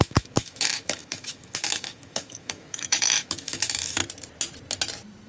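Hard plastic rattling and sharp clicks from a Bandai SD Gunpla kit's plastic runners being handled, with hobby nippers snipping parts off the runner. A dense run of clicks and rustling stops abruptly about five seconds in.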